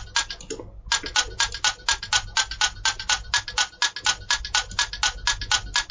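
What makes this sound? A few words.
percussion sample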